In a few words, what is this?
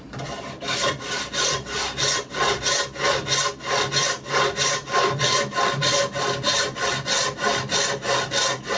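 hand saw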